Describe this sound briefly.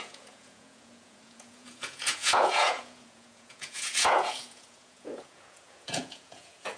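Kitchen knife slicing through a red onion and striking a wooden cutting board.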